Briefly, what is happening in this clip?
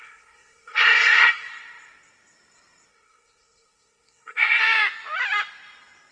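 Macaw squawking.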